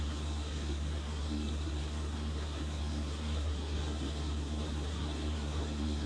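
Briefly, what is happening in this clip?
Cessna 140A's single piston engine and propeller running steadily.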